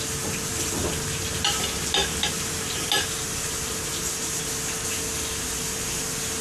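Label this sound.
grill rack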